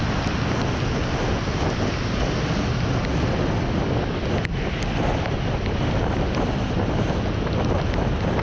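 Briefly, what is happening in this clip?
Steady wind rush and rain on a hood-mounted action camera driving at speed on a wet road, with a heavy low rumble of wind buffeting and hissing spray.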